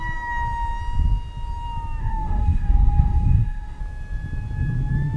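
Whine of a Radiolink SU-27 parkjet's electric motor and propeller in flight: a steady high tone that sags slightly in pitch midway and rises near the end. Wind rumble on the microphone comes and goes underneath.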